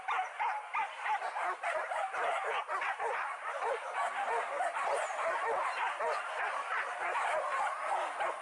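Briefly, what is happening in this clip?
Pack of hunting dogs barking and yelping without pause, many voices overlapping.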